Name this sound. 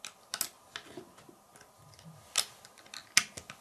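LEGO bricks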